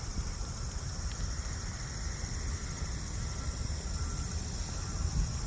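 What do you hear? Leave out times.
Boeing 767-400 twin jet engines on landing approach, growing steadily louder as the airliner nears.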